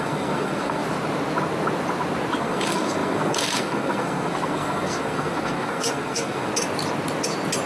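Steady rushing room noise, like a lab extraction fan, with a brief hiss about three seconds in. Near the end comes a quick run of light, sharp clicks and taps, like glassware and metal fittings being handled.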